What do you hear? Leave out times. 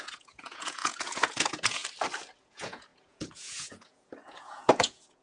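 Foil wrappers of 2017 Contenders Optic football card packs being torn open and crinkled by gloved hands, in irregular crackly bursts.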